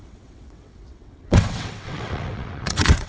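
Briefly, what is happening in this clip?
Aerial fireworks bursting.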